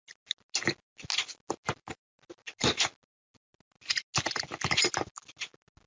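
Scattered small clicks and knocks of an electric chainsaw motor's parts being handled as its field coil is worked out of the metal housing, with one sharper knock about two and a half seconds in and a quick run of rattling clicks a second later.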